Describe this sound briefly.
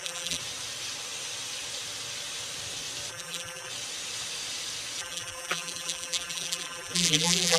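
Julienned carrots and onion sizzling in an aluminium wok, stirred with a metal spatula that scrapes and clicks against the pan now and then.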